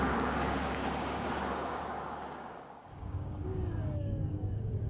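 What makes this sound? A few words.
car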